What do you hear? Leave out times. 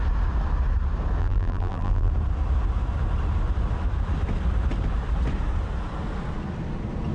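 Car driving on wet asphalt, heard inside the cabin: a steady, loud rumble of tyres and engine.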